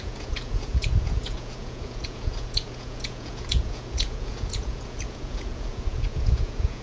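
Close chewing of a jalapeño pepper: irregular sharp, wet mouth clicks, with a few dull low thumps.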